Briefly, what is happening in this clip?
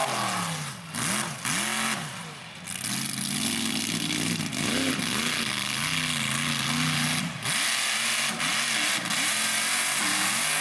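Mud racing buggy's engine revving hard, its pitch climbing and falling again and again as the driver works the throttle.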